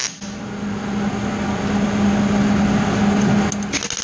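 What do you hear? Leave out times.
Three short MIG tack welds on the square tubing of a tube-frame chassis.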